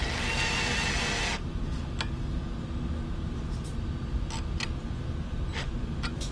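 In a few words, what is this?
cordless drill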